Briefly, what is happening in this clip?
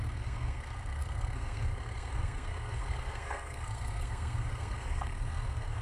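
Wind rumbling steadily on the microphone of a camera riding down a dirt single track on a gravel bike, over the hiss of the tyres on dirt and the rattle of the bike on the rough ground.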